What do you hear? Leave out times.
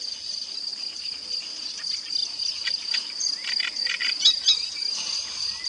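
A great reed warbler singing in short bursts of phrases over a steady high-pitched hum.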